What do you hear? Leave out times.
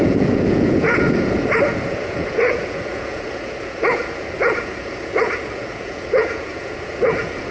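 A dog barking over and over in short barks, often in quick pairs or threes, over a low background rumble.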